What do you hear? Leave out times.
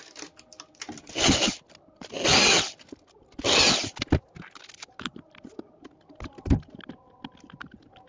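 Small yellow DC gear motor of a homemade remote-controlled door lock whirring in short bursts as it drives the sliding bolt back and forth, with a few knocks among them.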